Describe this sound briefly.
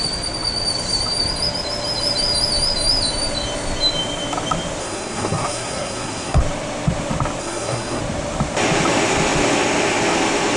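LIRR M9 electric multiple-unit train at the station.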